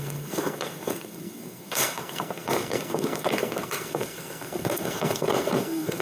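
A cardboard doll box with a plastic window being handled and turned over: irregular crinkles, taps and knocks of the packaging, the loudest knock just before the end.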